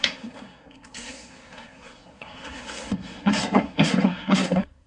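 A bolt being fastened with a hand wrench. There is faint fiddling at first, then in the second half about four short rasping wrench strokes about half a second apart, which cut off abruptly.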